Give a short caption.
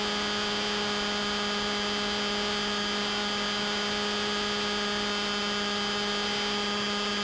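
R/C scale Hughes 500E model helicopter's motor and rotor, heard very loud and close from a camera mounted on the helicopter, running at a steady pitch with a high whine above the drone.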